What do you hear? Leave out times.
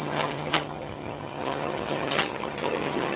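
New Orleans Public Service streetcar 832 running over the rails on a curve, heard from inside the car.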